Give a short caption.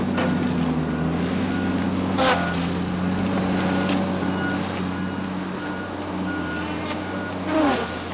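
Tigercat L870C feller buncher's diesel engine and disc saw running steadily.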